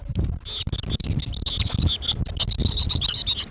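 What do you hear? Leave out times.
A flock of goldfinches chattering and twittering in a busy squabble.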